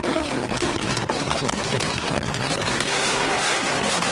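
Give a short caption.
Strong wind being pulled into a nearby tornado, buffeting the camera microphone: a loud, steady rush of wind noise.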